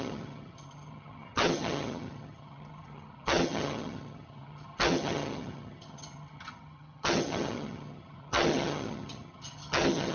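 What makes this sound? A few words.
rifle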